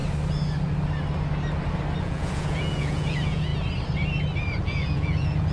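Seaside wave ambience: a steady wash of surf-like noise over a low hum, with a scatter of short high chirps, busiest between about two and a half and four seconds in.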